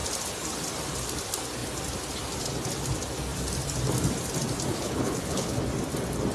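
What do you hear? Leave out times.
Heavy rain pouring onto a flat rooftop, with thunder rumbling through it several times.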